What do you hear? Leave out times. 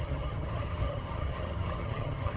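Wind buffeting the microphone while riding a gravel bike: a steady low rumble, with a faint steady hum above it.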